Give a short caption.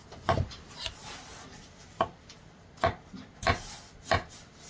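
Kitchen knife slicing soft peeled fruit, the blade knocking on a wooden cutting board in sharp, irregular taps, about a dozen in all.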